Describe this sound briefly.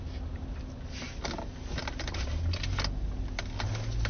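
Food packaging being handled in a car: scattered light clicks and soft rustles of a paper bag and a paper cup, over a low steady cabin hum.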